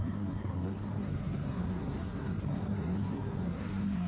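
Hüller Hille NBH 230 R horizontal machining centre running, giving a steady mechanical hum with low droning tones.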